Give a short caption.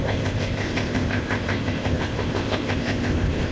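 A long string of empty open-top coal cars rolling past at speed. Their wheels make a steady rumble on the rail, with clickety-clack over the rail joints.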